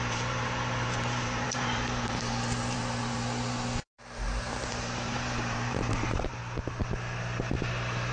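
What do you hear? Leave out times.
Hand-tool work on a manual transmission casing: several short, hissing, scraping bursts over a steady low hum.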